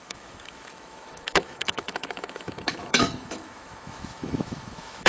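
Knocks and clinks from handling a brass dome mantel clock and its glass dome: a string of small irregular clicks with three louder knocks.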